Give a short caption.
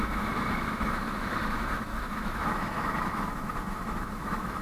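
Steady ride noise of a vehicle running down a dirt forest track: a continuous whir and rumble.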